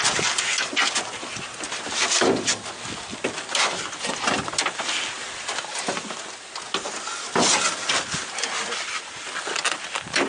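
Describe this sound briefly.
Water sloshing and splashing as a walleye is landed in a landing net alongside a small aluminium fishing boat, with irregular knocks and clatter of the net and fish against the boat.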